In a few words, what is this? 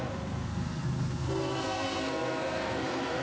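train horn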